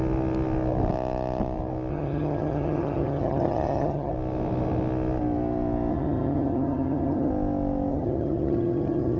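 Small dirt bike engine running steadily under the rider at road speed, its pitch falling from about five and a half seconds in as the throttle eases off. Two short rushes of wind noise on the microphone about one and three and a half seconds in.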